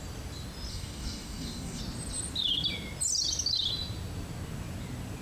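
A small bird singing: faint short chirps, then a louder run of quick falling notes from about two to three and a half seconds in. Under it is a low steady outdoor rumble.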